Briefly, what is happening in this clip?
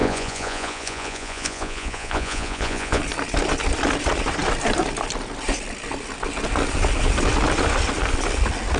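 Mountain bike clattering down a rocky trail: continuous rattling and knocking of tyres and frame over loose rock, with wind rumbling on the microphone.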